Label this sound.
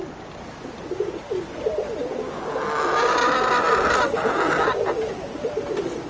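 pigeon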